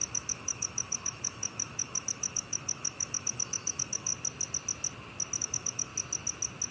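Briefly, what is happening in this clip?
Black cricket calling at 20 °C: a rapid, even train of high-pitched chirps, broken by a few short pauses.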